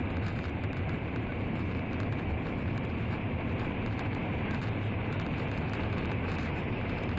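Shinkansen bullet train running at speed, a steady loud rumble of wheels on the rails and rushing air heard from inside the passenger car.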